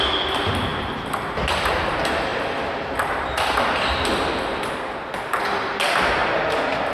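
Table tennis rally: the ball clicks sharply off the bats and the Tibhar table in an irregular run, roughly one hit every half second to second.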